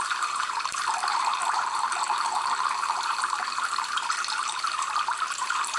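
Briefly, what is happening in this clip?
Tap water streaming steadily from the two drip cylinders of a homemade Kelvin water dropper and splashing into the collecting cans below.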